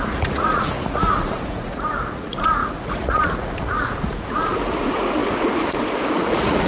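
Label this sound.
bird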